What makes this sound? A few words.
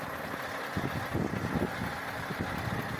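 truck engine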